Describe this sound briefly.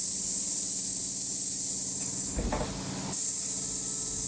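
Interior of a trolleybus standing still: steady hum from its electrical equipment under a high hiss, with a couple of short knocks.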